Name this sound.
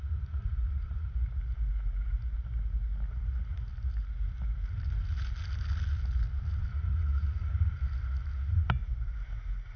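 wind noise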